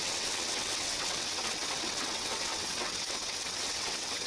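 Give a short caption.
Heavy rain mixed with hail pelting a vehicle's windshield and body, heard from inside the cab as a loud, steady hiss.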